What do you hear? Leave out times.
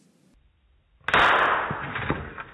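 Two explosions from a homemade capacitor-fired exploding-bridgewire detonator setting off nitrocellulose.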